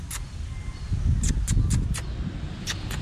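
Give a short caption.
Outdoor ambience: a steady low rumble, with short sharp ticks that come in three quick runs of about four.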